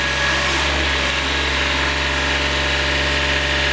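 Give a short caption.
Diesel engine of a Toro Greensmaster 3250-D ride-on greens mower running steadily as the mower drives forward on its freshly resealed hydraulic drive.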